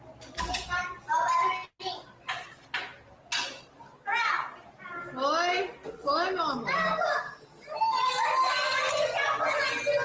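Children's voices talking and shouting over one another, with high squeals that swoop up and down in pitch, building into dense overlapping chatter near the end.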